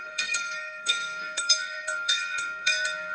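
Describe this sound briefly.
Henschel steam tank locomotive's whistle.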